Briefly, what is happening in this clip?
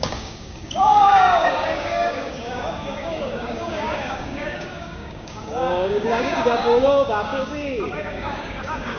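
Badminton rally in a large hall.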